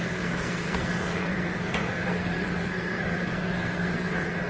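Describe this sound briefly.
Chicken and chopped vegetables frying in a pan: a steady sizzle over a low, even hum.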